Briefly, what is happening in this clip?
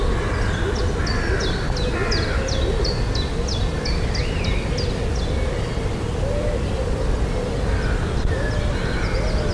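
Spring woodland birdsong: several songbirds singing overlapping phrases and fast trills.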